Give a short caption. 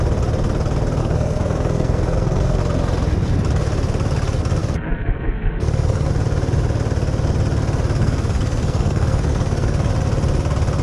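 Go-kart engine running at racing speed, recorded from the driver's helmet, over a steady low rumble.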